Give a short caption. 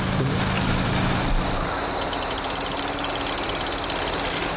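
An intercity coach bus approaches and passes.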